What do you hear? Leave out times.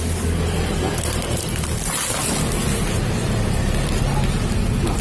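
Soil and roots of a bonsai root ball scraping and rustling as it is handled and set down on a pot, in a few short bursts.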